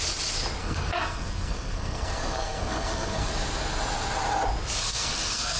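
Black permanent marker drawing a long straight line across paper: a faint rubbing, squeaky drag, with a light tap about a second in and a soft hiss at the start and near the end.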